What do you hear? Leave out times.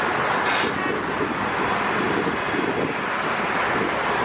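Track-laying machine working as it lays concrete sleepers: a steady, loud machinery noise with a few light metallic clanks scattered through it.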